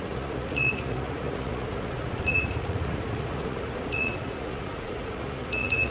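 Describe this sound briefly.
PTS-3103C PTZ keyboard controller giving short, high confirmation beeps as its keys are pressed to key in the 24+PGM setting combination.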